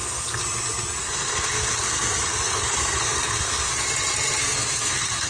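KitchenAid Artisan stand mixer running steadily at speed: a constant motor hum under the whir of its wire whisk beating eggs and sugar in the stainless steel bowl.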